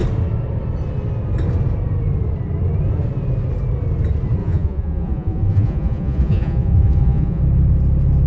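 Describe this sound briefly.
Volvo B7TL double-decker bus under way, its six-cylinder diesel and driveline heard from the upper deck as a heavy low rumble with a whine that rises and falls through the gears.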